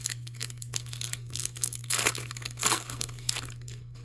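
Foil wrapper of an Upper Deck hockey card pack crinkling as it is torn open and the cards are pulled out: irregular crackles, loudest about two and three seconds in.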